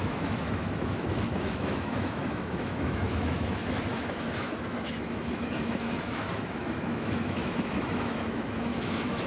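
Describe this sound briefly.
Union Pacific double-stack container cars rolling past, their steel wheels running on the rails with a steady rumble and clatter.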